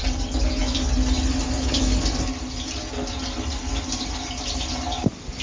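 Water spraying against the racks and stainless tub inside a Bosch dishwasher during its wash cycle, heard from inside the tub, over a low rumble and the steady hum of the circulation pump. The spray dips briefly near the end.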